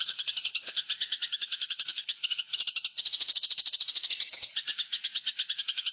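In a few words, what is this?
sparrow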